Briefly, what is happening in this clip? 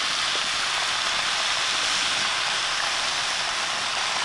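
Curry ingredients frying in oil in a pan.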